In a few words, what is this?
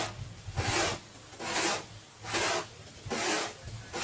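grater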